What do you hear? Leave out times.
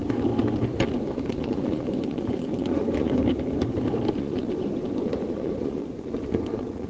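Model railway locomotive, a Class 08 diesel shunter, running along the track: a steady whirring rumble from its motor and wheels, with scattered light clicks over rail joints and pointwork.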